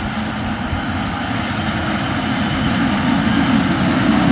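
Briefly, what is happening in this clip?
A CSX Chevrolet Silverado 3500HD hi-rail pickup truck running along the rails toward the listener, growing steadily louder as it approaches.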